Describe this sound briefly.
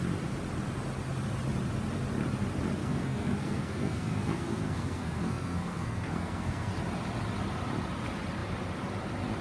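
A vehicle's engine running as it drives through deep floodwater, with a steady wash of water against the vehicle, heard from inside the cab. The engine note rises and falls a few times.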